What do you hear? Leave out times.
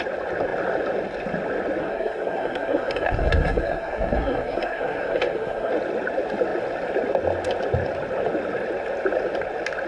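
Underwater pool ambience during underwater hockey.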